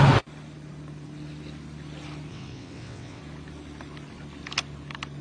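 Motorboat engine running under way, with the rush of wind and water over it; the sound cuts off abruptly less than half a second in. A much quieter steady low hum follows, with a few short sharp clicks near the end.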